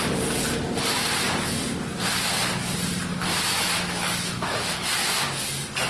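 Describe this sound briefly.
New rubber bottom weather seal of a steel sectional garage door being pulled through its soaped retainer.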